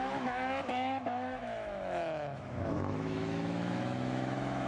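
Car engine revving hard during a burnout: a run of quick short revs, then the pitch falls away, climbs again and is held high for the last two seconds.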